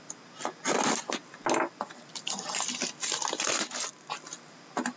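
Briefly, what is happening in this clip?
Plastic shrink wrap being slit and torn off a cardboard trading-card hobby box in irregular bursts of crinkling and rustling, with sharp clicks and knocks as the box is handled and its tin is pulled out and set on the desk.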